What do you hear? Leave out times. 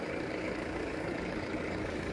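Large farm tractor's diesel engine running steadily at close range.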